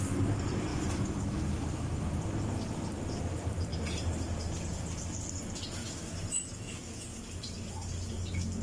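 Pork barbecue frying in oil in a wok: a steady sizzle with small crackling pops, over a low steady hum, and one sharp click about two-thirds of the way through.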